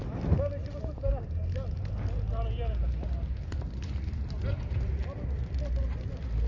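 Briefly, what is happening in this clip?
Dry grass and reeds burning, with scattered sharp crackles over a steady low rumble.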